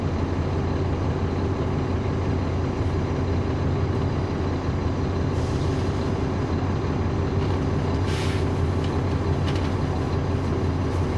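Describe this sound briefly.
Caterpillar C13 ACERT diesel engine of a NABI 40-SFW transit bus running at one steady pitch, heard from inside the bus.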